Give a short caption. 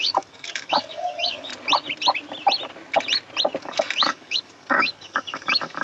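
Chickens clucking, with chicks cheeping in quick high chirps throughout.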